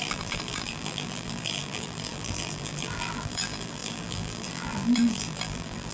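A knife cutting the crusts off a slice of bread and scraping against a ceramic plate, with scattered light clicks and a sharp clink of the blade on the plate about three seconds in.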